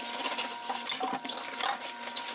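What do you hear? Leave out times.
Dishes being hand-washed in a stainless steel sink: glassware, plastic containers and utensils clink and knock as they are scrubbed and moved around.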